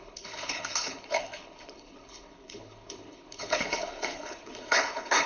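Fried fish-roe pieces being dropped one by one into a simmering curry in a steel kadai, with soft splashes and light metal clinks and knocks against the pan; the two loudest knocks come near the end.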